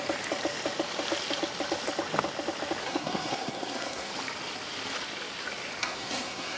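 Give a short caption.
Liquid gurgling.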